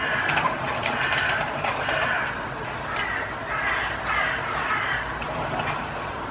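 Repeated raspy scraping strokes, each under a second, from a plastic scraper smoothing the buttercream coat on a cake as it turns on a cake turntable.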